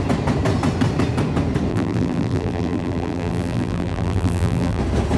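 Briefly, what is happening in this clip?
Freight cars of a slow mixed freight train rolling past, their wheels clicking steadily over the rail joints. There are a few brief high-pitched wheel squeals.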